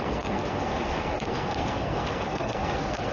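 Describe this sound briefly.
Guinea pig chewing sweet potato leaves.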